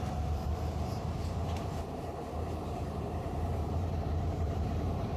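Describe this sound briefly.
Passenger boat's engines running, heard from on board: a steady low drone with a faint steady whine above it.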